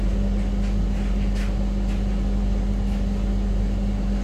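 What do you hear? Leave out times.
Steady electric hum of aquarium equipment, with one strong low tone, and faint clicks scattered through it.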